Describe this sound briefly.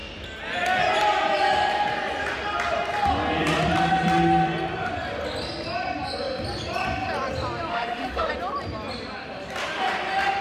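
Basketball game sounds in a gym: a ball bouncing on the hardwood court amid players' and spectators' voices.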